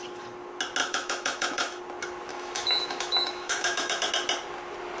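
Wire whisk stirring thick béchamel sauce in a stainless steel saucepan, its wires clicking rapidly against the side of the pan in two quick runs, with a few scattered clicks between them. A faint steady hum runs underneath.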